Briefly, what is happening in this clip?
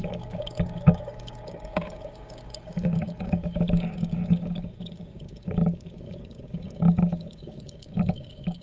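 Pond water heard underwater through a GoPro's waterproof housing on a pole.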